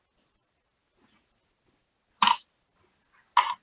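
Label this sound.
clicks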